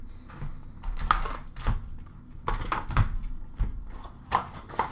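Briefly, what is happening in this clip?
Plastic wrap crinkling and tearing as a box of hockey cards is cut open with a knife. Card packs rustle and tap as they are lifted out and stacked on a glass counter. The sounds are irregular, with scattered sharp clicks.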